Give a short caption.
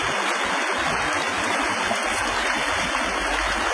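Shallow rocky stream running, a steady even rush of water.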